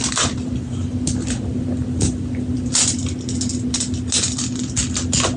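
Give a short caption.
Plastic magnetic building tiles clicking and clacking as they are snapped together and set down.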